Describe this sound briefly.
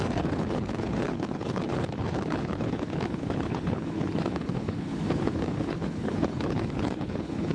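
Zenith CH-701 single-engine light aircraft in cruise flight, heard from inside the cockpit: a steady engine and propeller drone with wind rushing over the microphone.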